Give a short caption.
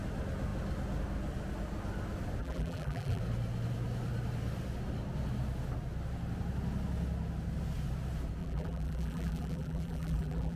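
Canal taxi boat under way: its engine running with a steady low drone, with water rushing along the hull.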